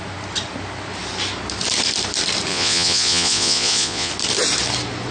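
Crunchy Flamin' Hot Cheetos being chewed close to the microphone: a quick run of crunches from about a second in until near the end, over a steady low hum.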